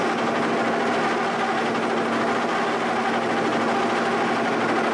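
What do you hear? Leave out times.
Giddings & Lewis horizontal boring mill running steadily.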